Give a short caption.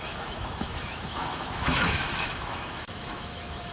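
Crickets trilling steadily.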